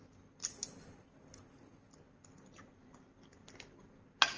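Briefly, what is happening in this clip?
Small clicks and crackles of a cooked prawn's shell being pulled apart by hand.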